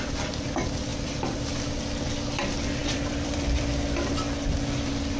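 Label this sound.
stirring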